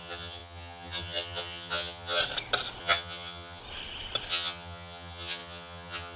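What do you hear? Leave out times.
A chef's knife blade scraping and clicking against the inside of a gaper clam's shell as the clam is shucked, in irregular clusters of sharp clicks.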